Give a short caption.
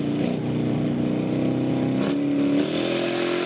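Pro mod diesel pickup's engine at full throttle under heavy load, pulling a weight-transfer sled.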